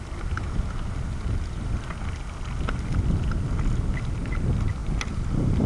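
Wind buffeting the microphone while riding a wooden bicycle over pavement: a steady low rumble with a few light ticks scattered through.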